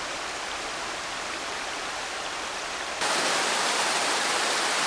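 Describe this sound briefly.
Floodwater rushing through a swollen creek, a steady even rushing noise.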